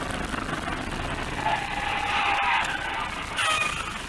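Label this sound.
car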